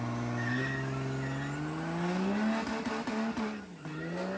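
Ram pickup truck's engine revving hard, its pitch climbing steadily for about two and a half seconds, dropping briefly near the end and rising again, while the rear tires spin and squeal against the concrete in a smoky burnout turn.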